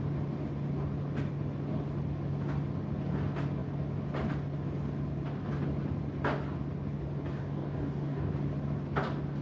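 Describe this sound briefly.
Indesit IDC8T3 condenser tumble dryer running: a steady motor hum with irregular light knocks and clicks from the load tumbling in the drum, a few of them louder.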